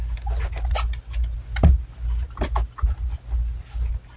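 Soft scratching and scattered light clicks of a fleece cage liner being tucked and smoothed along the edges of a wire guinea pig cage, with a dull knock about two seconds in, over a steady low hum.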